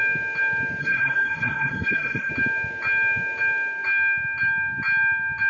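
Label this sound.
level crossing bell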